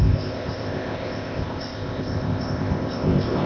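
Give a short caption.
Outdoor ambience with insects chirping in a steady, evenly spaced run of high notes and a few short bird-like trills.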